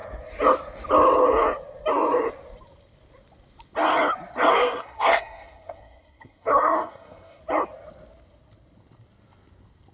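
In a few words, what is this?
dog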